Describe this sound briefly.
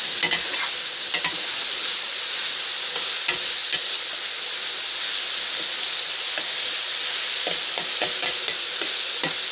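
Vegetables sizzling steadily in a large plough-disc pan over a gas fire, with scattered clicks and scrapes of a utensil stirring and scraping the bottom of the pan.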